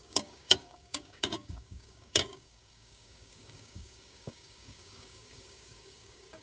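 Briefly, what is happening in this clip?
Chopped vegetables frying in an aluminium pot on a small gas burner, with a faint sizzle, while a metal spoon and ladle clink and scrape against the pot as they are stirred.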